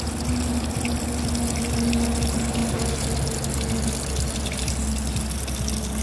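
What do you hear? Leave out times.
Water trickling from the small pipe spout of a stone garden fountain into its basin.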